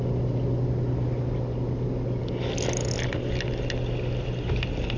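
A steady low hum, with a handful of light clicks and ticks in the second half from a spinning reel and rod being handled.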